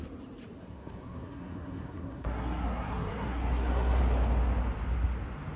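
Road traffic outdoors: after a quieter start, a vehicle passes close by, a low rumble with tyre noise that swells to a peak and then eases off.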